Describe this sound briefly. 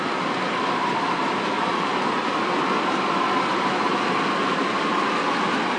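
A rake of OO gauge model bulk cement wagons rolling along model railway track, a steady running noise of wheels on rails.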